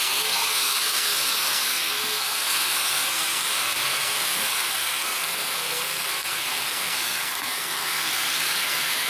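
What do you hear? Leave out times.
Paneer cubes glazed with honey teriyaki sauce sizzling steadily on a hot black grill pan over a full flame, with a spatula scraping as the pieces are turned.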